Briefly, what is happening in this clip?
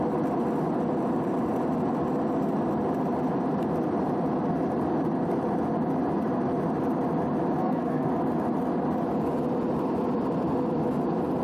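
Steady cabin drone of an Airbus A320-family jet airliner in flight: engine and airflow noise.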